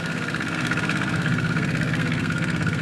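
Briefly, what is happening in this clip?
Single-cylinder diesel engine of a two-wheel walking tractor running steadily as it pulls a loaded trailer through mud.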